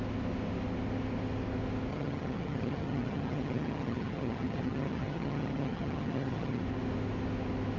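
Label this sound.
diesel engine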